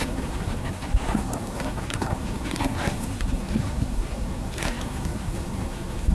6125 Habitat dr. - Dogs eating bones
Dogs eating bones
CO, USA, 30 January 2013